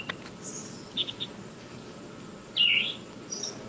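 Birds chirping faintly: a short call at the start, a quick run of three chirps about a second in, and a louder call near the end.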